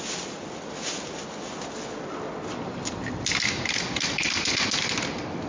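Aerosol can of anti-gravel (stone-chip) coating being shaken, its mixing ball rattling in a quick run of sharp clicks for about two seconds, starting about halfway through.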